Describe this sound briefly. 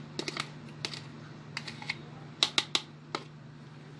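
A metal spoon tapping and scraping inside a yogurt cup, scooping yogurt out into a bowl of flour: a scatter of light, irregular clicks.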